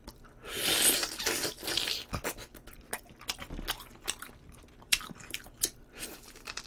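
A man biting and chewing braised short rib (galbijjim) close to the microphone: a run of short, wet mouth clicks, with a longer hissing sound from about half a second in.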